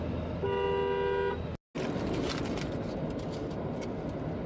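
Car horn honking twice, two short blasts of a horn with two notes sounding together, the second a little longer. After a brief dropout, steady engine and road noise inside a moving car's cabin.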